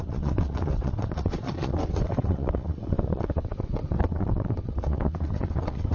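Summer toboggan sled running at speed down a stainless-steel trough: a loud, continuous low rumble with a dense, uneven rattle of knocks.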